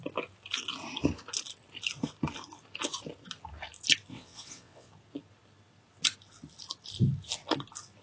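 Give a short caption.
Close-miked eating: a person biting and chewing mouthfuls of food, with crunchy bites and many quick mouth clicks, irregular throughout.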